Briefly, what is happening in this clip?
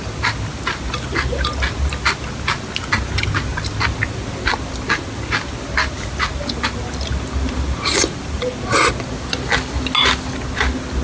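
Close-up chewing of a crunchy shopska salad of raw cucumber, tomato, onion and white cheese, with many short crisp crunches scattered throughout and a few louder bites now and then.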